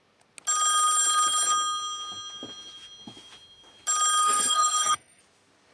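Telephone bell ringing twice, each ring about a second long: the first fades out slowly, and the second is cut off abruptly as the call is answered.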